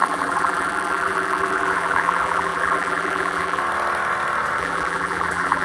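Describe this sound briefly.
Märklin H0 model of a class 120 electric locomotive running its operating sound.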